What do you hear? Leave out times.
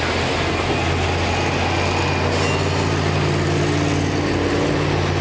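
Diesel semi-trucks (tractor-trailers) passing close by on the road, with their engines running under load and tyre noise from the traffic. The engine note drops in steps a few times.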